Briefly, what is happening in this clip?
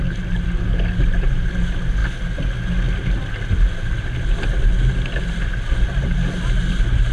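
Wind buffeting the microphone over the rush of water along the stern and wake of a trailer sailer under sail.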